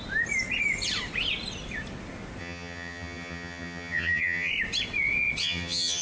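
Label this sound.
songbird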